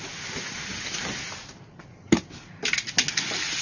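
Cardboard box being handled and cut into with a box cutter: a rustling, scraping noise, a short pause, then one sharp click about two seconds in and a few lighter clicks, with the rustling coming back near the end.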